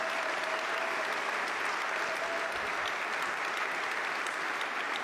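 A large indoor audience applauding steadily, a dense even clapping that holds at the same level throughout.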